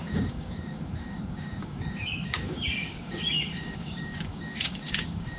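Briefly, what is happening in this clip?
Tie-down straps being run over a kayak on a car roof and cinched tight: scattered clicks and clatters of the strap buckles.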